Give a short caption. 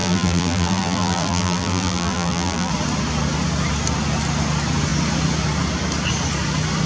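Steady low motor hum with a constant rumble and background noise underneath, unchanging throughout.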